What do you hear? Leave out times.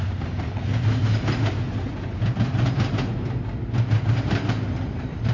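Double-stack intermodal freight train rolling past, its wheels hammering over the rail crossing diamonds in a repeated heavy clatter.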